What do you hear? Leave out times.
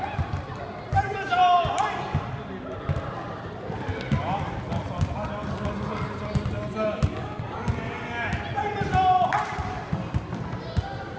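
Soccer balls being dribbled and kicked across a wooden gym floor, many short thuds in quick succession, with children's voices calling out over them.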